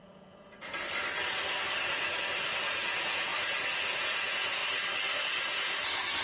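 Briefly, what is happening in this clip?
Woodturning lathe running as the resin-and-golf-ball blank is worked.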